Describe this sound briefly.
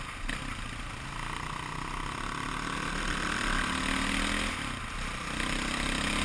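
KTM 530 EXC's single-cylinder four-stroke engine under way on a gravel trail, its pitch climbing again and again as the rider opens the throttle and shifts up. A steady rush of road and wind noise runs underneath.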